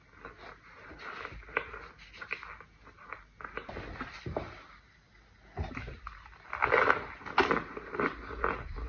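Crunchy crackling of pressed scented powder, as it is chewed and as gloved hands squeeze and crumble clumps of it over a tray. It comes as many small crackles, thickest and loudest a little before the end.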